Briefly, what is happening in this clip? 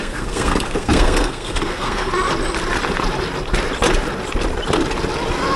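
Throne Srpnt electric dirt bike's motor whining.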